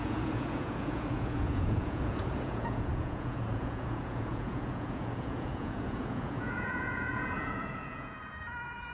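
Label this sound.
ambulance siren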